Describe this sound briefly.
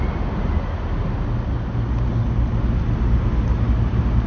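Diesel train at the platform.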